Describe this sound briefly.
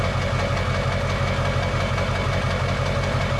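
A vehicle engine idling steadily with a fast, even low pulse.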